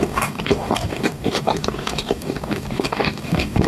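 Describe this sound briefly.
Close-miked biting and chewing of a turkey Swiss sandwich.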